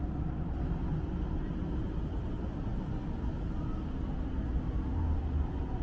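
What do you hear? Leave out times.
Outdoor street ambience.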